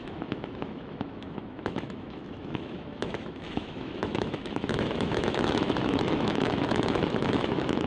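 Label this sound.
fireworks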